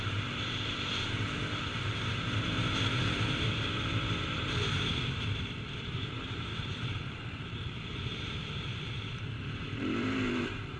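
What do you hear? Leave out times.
KTM 450cc single-cylinder four-stroke motocross bike engine running under load across sand, heard from the rider's helmet. The revs hold fairly steady.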